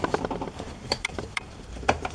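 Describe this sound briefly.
Metal hand tools clinking, tapping and scraping against the metal parts of a 1970s Honda 125 SOHC motorcycle engine during a teardown. Scattered sharp clinks are broken by several short bursts of rapid clicking.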